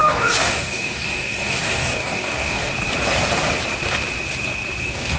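The tail of a rooster's crow, a stepped, held call that breaks off under half a second in with a click. After it a thin, steady high-pitched tone goes on alone.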